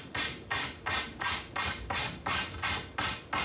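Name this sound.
rasping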